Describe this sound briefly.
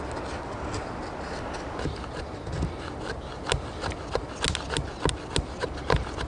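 A knife carving thin curls off a dry stick.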